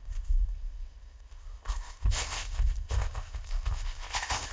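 The cardboard backing of a plastic blister pack is torn away by hand, with crinkling of the plastic. After a quiet start the tearing comes in several bursts, loudest just after two seconds in and again near the end.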